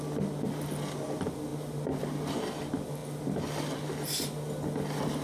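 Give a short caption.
Glass beer mugs being set down and shuffled around on a table: a few sharp glass-on-table knocks over a steady low hum.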